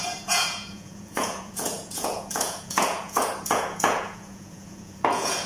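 Chef's knife chopping red bell pepper on a plastic cutting board: a run of about ten quick, uneven knocks, then a pause and one last chop near the end.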